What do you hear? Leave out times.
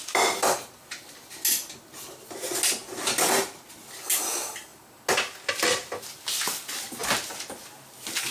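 Kitchen handling sounds.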